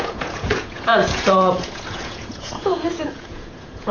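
A woman's voice in two short spoken bursts or exclamations, with a few faint clicks before them.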